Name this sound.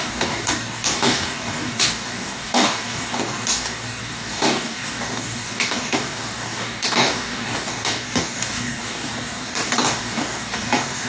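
spoon and pan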